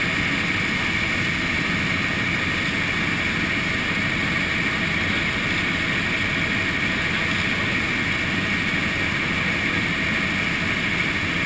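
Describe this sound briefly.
Helicopter in flight, heard from inside the cabin: a steady drone of engine and rotor with a thin high whine over it, unchanging throughout.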